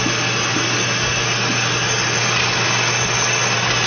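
Steady machine whir: a constant hiss with a low hum underneath, unchanging throughout.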